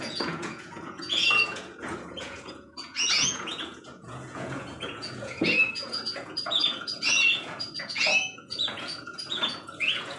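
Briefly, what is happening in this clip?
Many canaries in breeding cages chirping and calling, short overlapping chirps throughout, with wing flutters among them.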